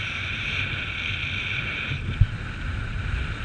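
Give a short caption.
Wind noise on the camera's microphone from the airflow of a paraglider in flight. It is a low, buffeting rumble under a steady higher hiss.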